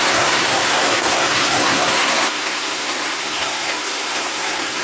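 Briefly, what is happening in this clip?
Water of a small stream rushing and splashing over rocks at a little cascade, a steady rushing that jumps louder and softer in steps.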